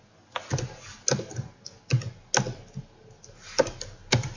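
Typing on a computer keyboard: irregular single keystrokes, a few each second, starting about half a second in.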